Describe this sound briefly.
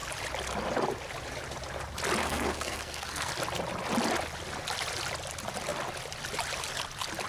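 Running water splashing and gurgling unevenly.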